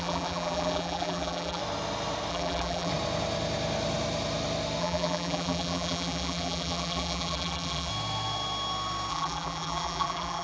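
Loud live rock band playing a dense, distorted droning wall of guitar noise, with several high steady tones coming in from about eight and a half seconds in.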